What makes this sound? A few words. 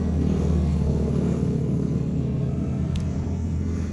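engine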